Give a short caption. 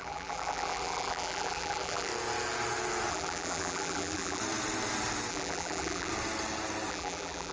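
Piston engines of two four-engined WWII bombers, the Avro Lancaster's Rolls-Royce Merlins and the B-17 Flying Fortress, droning as they fly past.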